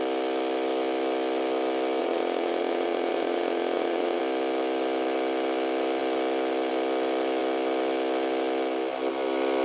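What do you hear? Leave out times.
Small electric pump of a battery-powered pesticide sprayer running, a steady motor hum.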